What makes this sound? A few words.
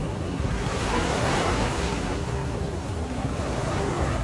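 ocean waves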